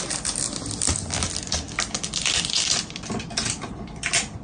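Clear plastic protective wrap crinkling and crackling in irregular bursts as it is peeled off a vacuum part by hand, thinning out near the end.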